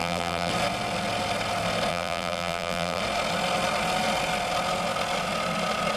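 Meccano model horizontal steam engine driven by a small electric motor through a rubber belt, running steadily: a continuous mechanical whirr with a faint hum from the motor and its metal crank and linkage.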